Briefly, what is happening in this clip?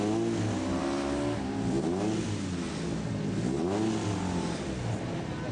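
Competition slalom car's engine revving up and down over and over as the car weaves between the gates.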